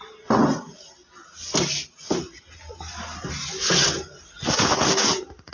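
Sawdust bedding being pushed and spread across the floor of a wooden bird cage with a long stick: a handful of separate rustling, scraping strokes, the loudest about four seconds in.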